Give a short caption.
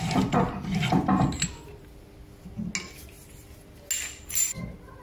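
Metal clinking, rattling and scraping of a screw-type brake caliper piston rewind tool being loosened and taken off a rear brake caliper, its piston fully wound back.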